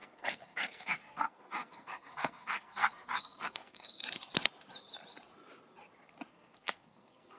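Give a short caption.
A dog chewing and gnawing a rotting log.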